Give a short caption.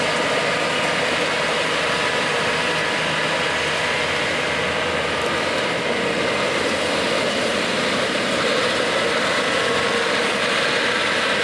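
John Deere 8RX 370 four-track tractor driving over gravel: its diesel engine running steadily, with its rubber tracks rolling on the gravel.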